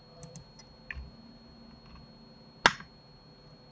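Clicks from a computer mouse and keyboard: a few faint clicks in the first second or so, then one sharp, much louder click about three seconds in, over a faint steady electrical whine.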